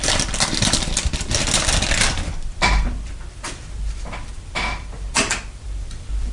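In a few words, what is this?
wax wrapper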